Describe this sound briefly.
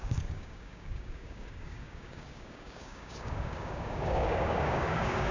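Outdoor ambience with wind rumbling on the microphone.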